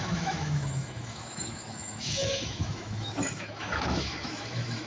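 Automated side-loader garbage truck's engine running, its note dropping in the first second, with a short hiss about two seconds in and one sharp, loud clunk about four seconds in.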